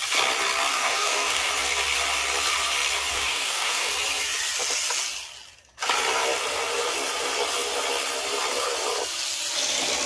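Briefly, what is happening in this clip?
Power ratchet running in three long runs.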